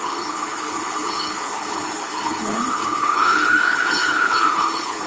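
Milux MFM-3615 stand mixer's base-mounted motor running, spinning the dough hook in the empty stainless steel bowl. It makes a steady whine that rises in pitch and gets louder about three seconds in, then falls back near the end.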